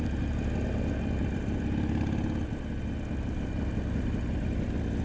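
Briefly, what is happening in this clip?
Motorcycle engine running on the move, with wind rushing past the microphone.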